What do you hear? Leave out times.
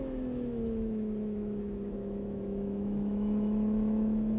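Car engine heard from inside the car on a track lap, its note rising and falling in pitch with throttle and speed. The pitch breaks sharply a few times, at gear changes.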